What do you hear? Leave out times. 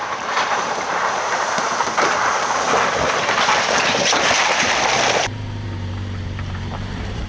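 Ford Bronco Everglades driving a wet, muddy off-road trail across several shots: a loud rush of tyres through mud and puddles, with wind on the microphone.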